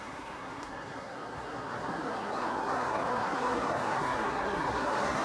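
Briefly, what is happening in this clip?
A car passing on the street.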